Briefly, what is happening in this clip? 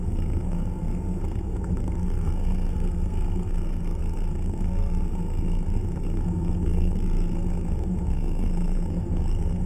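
Single-engine piston airplane's engine and propeller running steadily at low taxi power, a continuous low rumble heard from inside the cockpit.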